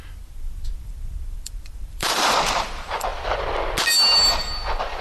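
Two double-action shots from a Taurus 605 Poly Protector polymer revolver, about two seconds apart, each with a trailing echo. The second shot hits an AR-500 steel plate, which rings with a clear metallic tone.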